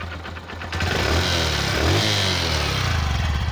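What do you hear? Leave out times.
Honda Livo's 110cc single-cylinder four-stroke engine idling steadily.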